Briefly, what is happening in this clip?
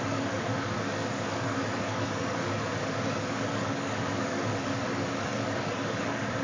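Laser cutting machine running with a steady hum and hiss, its head travelling over an acrylic number plate.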